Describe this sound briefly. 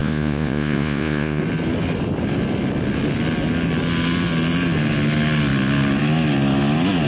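Two-stroke enduro dirt bike engine running hard up a steep rocky climb.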